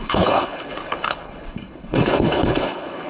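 Semi-automatic pistol firing a string of shots: a quick pair just after the start, a single about half a second in, and another quick pair near two and a half seconds in, each with a short echo.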